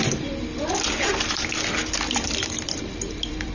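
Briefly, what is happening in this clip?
Water sloshing and dripping as cauliflower florets are rubbed and rinsed by hand in a steel bowl of water.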